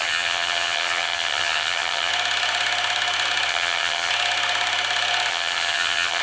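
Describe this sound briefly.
A steady, unchanging machine-like hum made of several constant tones, with no change in pitch or loudness.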